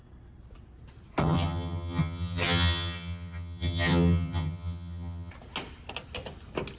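Metal equipment-compartment doors on a fire engine being shut: a bang about one and a half seconds in, a louder one about a second later, and the loudest about four seconds in, each ringing briefly. Lighter latch clicks follow near the end.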